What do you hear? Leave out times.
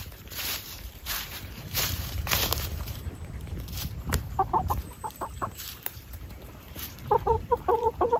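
Americana hen clucking quietly while foraging: a few short clucks.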